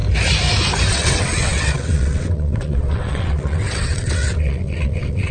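Sony aibo ERS-1000 robot dog's joint servo motors whirring in spurts as it shifts its legs and sits back, with a quick run of about six ticks near the end.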